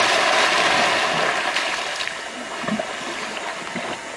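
Lake water splashing and churning right after a person plunges in, the noise fading over about two seconds into quieter sloshing around the swimmer.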